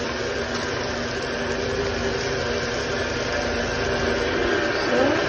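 Ground meat and sliced hot dogs frying in a wok: a steady sizzle with a low, even hum underneath.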